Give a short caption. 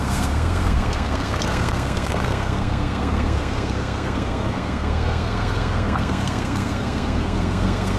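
Ford Ranger Raptor's engine running steadily at low revs as the truck crawls over rocks on a dirt trail, with scattered sharp clicks and crunches of stones under the tyres.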